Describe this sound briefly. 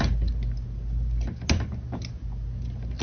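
A few light, separate clicks as a Cat6 keystone jack and its punched-down cable are handled, over a faint steady low hum.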